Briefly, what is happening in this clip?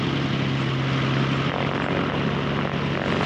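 Airboat's engine and caged air propeller running steadily at speed, a loud droning hum.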